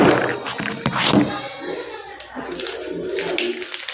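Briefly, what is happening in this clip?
Plastic packaging of Luwak White Koffie instant-coffee sachets crinkling and rustling as it is handled, with many small clicks and knocks. There are a few brief pauses.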